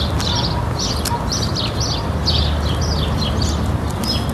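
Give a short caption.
Flat shoes dragged and scuffed along a concrete sidewalk: gritty scraping of the soles on the pavement with irregular small clicks and taps.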